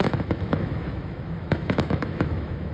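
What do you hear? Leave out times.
Fireworks display going off.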